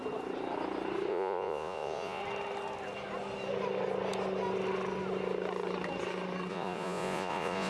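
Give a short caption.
Eurocopter X3 hybrid helicopter in flight.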